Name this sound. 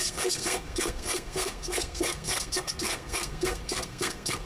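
pencil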